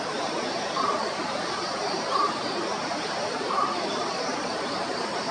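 Steady forest background of insects droning, with three short bird calls about a second and a half apart.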